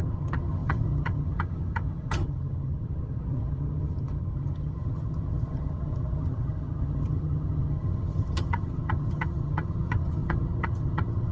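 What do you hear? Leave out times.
Mercedes Actros truck's diesel engine and road rumble heard from inside the cab.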